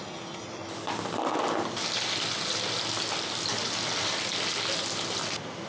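Starch-coated chicken pieces deep-frying in hot oil in a wok, sizzling steadily with a high hiss on the high-flame second fry that crisps them. A short louder burst comes about one and a half seconds in, and the sizzle drops off near the end.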